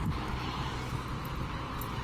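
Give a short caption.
A motor vehicle passing on the road.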